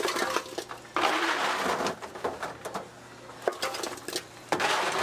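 A plastic scoop scraping across a wire mesh rack and tipping crunchy oranda gangjeong bars into a stainless steel bowl. The hard pieces rattle and clatter against the metal in several separate rushes, with a few sharp clicks between them.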